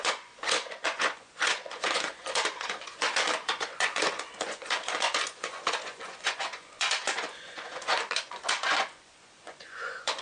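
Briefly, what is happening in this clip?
Plastic cassette tapes and their hard plastic cases being handled, opened and shut: an irregular run of clicks, clacks and rattles.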